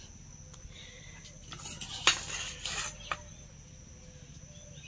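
A few light clinks and scrapes of a steel spatula against a kadhai and steel plates as food is served. The sharpest clink comes a little after two seconds in; otherwise it is quiet.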